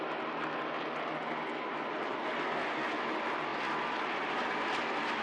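A field of NASCAR Cup stock cars' V8 engines running at full throttle on a green-flag lap. It makes a steady, loud, dense drone with no breaks, growing a little louder toward the end as the pack comes round.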